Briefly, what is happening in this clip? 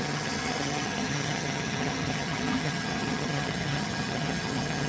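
Creality K1C 3D printer printing at high speed, its motors and fans making a steady mechanical whir with a faint constant whine in it. The enclosure door is open, which makes it louder than with the door closed.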